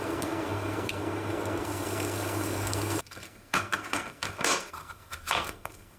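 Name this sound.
frying pan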